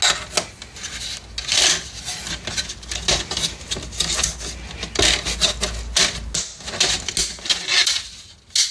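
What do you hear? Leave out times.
3D-printed plastic photo frame parts being handled and snapped together: many short, irregular clicks and taps of hard plastic.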